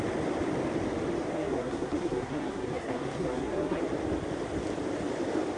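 Wind buffeting the microphone over the steady rush of ocean surf breaking on a beach.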